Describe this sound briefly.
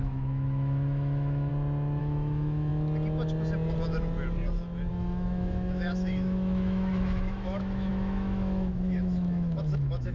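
Citroën Saxo Cup race car's 1.6 16-valve four-cylinder engine, heard from inside the cabin while it is driven hard on a circuit.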